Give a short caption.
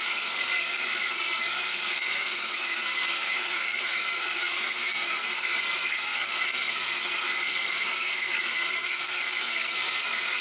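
Horizontal band sawmill running with a steady hiss while its log carriage moves along the rails.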